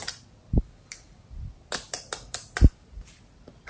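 Sharp clicks and knocks of hard decorated plastic props being handled: a few clicks as the rhinestone lipstick tubes are pulled apart, a dull knock about half a second in, then a quick run of clicks ending in a louder thud as something is set down.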